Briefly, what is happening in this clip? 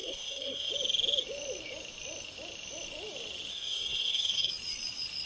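Night chorus of singing insects.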